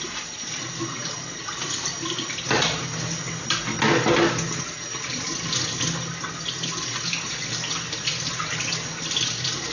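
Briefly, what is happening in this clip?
Kitchen tap running steadily into a sink while raw pork steaks are rinsed under it, with a few sharp knocks and clatters.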